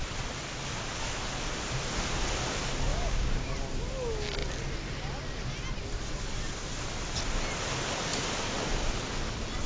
Soundscapes > Urban
AMBSea-Summer Public Beach, waves, kids playing Noon QCF Gulf Shores Alabama Zoom H3VR
The Public Beach in Gulf Shores, Alabama, 12Noon. Adults talking, kids playing, wind, waves, surf.
kids-playing, waves